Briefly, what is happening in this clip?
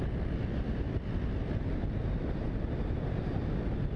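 Steady drone of a Tecnam P92 ultralight in flight: engine and rushing air blend into an even noise, heavy in the low range, that holds unchanged.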